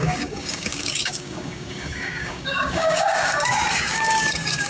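Dry, gritty red sand-cement being dug out, squeezed and crumbled by hand in a clay pot, the grains crackling and pattering. In the second half a louder pitched call is heard in the background over the crumbling.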